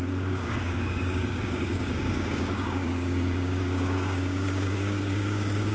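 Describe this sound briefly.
Honda CB1100SF X-Eleven's inline-four engine running steadily under way, heard from the bike together with wind rush.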